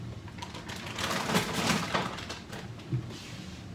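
Refrigerator door pulled open, then a run of clicks and rustles from items being handled and moved inside the fridge.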